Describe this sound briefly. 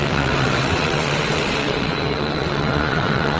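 HDPE pipe extrusion line running: a steady machinery hum with a constant high-pitched whine over it.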